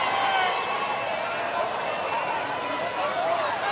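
Soccer stadium crowd ambience: a steady murmur with scattered distant shouts and voices.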